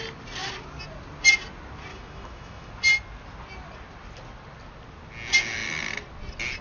Heraklion Yacht Port - spring
a spring for securing a yacht to the pier. creaking as the boat bobs on gentle waves
Heraklion, Greece, 28 September